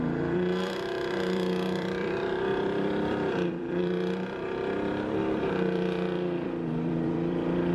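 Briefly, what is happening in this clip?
Straight-piped 6V92 Detroit Diesel two-stroke V6 of an old fire truck, heard from inside the cab, pulling hard from a stop with its pitch rising quickly.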